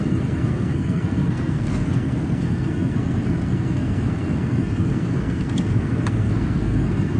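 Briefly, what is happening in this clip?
Steady low rumble and hiss of a car, heard from inside its cabin, with a few faint clicks.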